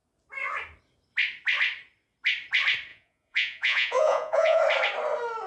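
Caged quail calling: short sharp notes given in quick pairs, about four times, followed near the end by a longer, louder sound falling in pitch.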